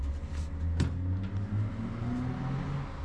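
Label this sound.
fuel nozzle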